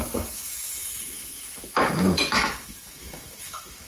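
Pizzette frying quietly in a pan, then a short clatter of sharp clinks about two seconds in as a utensil knocks against the pan and a ceramic plate while one is served.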